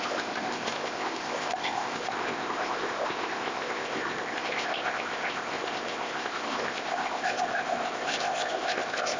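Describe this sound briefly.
Shallow stream running over rocks.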